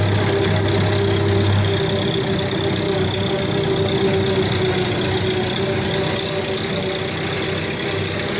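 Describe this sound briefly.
An old farm tractor's engine running steadily under way, heard from the driver's seat, with a low, even hum.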